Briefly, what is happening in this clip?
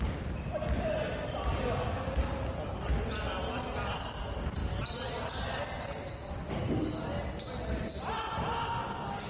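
Basketball game in a large echoing sports hall: a ball bouncing on the wooden court as players dribble, with players' voices calling out over the hall's steady din.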